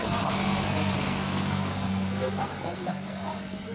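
A motor vehicle's engine running by the road: a steady low hum that fades out about three seconds in, over outdoor hiss.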